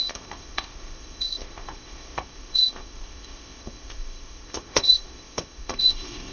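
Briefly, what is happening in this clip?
Alde 3020 heating control panel giving a short, high beep at each button press and screen touch: five beeps at uneven intervals, with a few faint fingertip taps between them.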